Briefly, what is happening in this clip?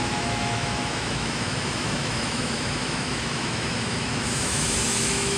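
Seoul Metro Line 7 subway train standing at the platform with its equipment running.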